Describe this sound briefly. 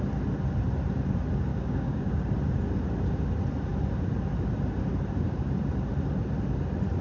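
Steady drone of a motor vehicle on the move: a low engine hum under road noise, with no change in speed.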